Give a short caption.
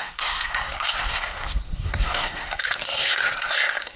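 Raw groundnuts being dry-roasted in a metal saucepan and stirred with a metal spoon: a continuous rattle and scrape of nuts and spoon against the pan.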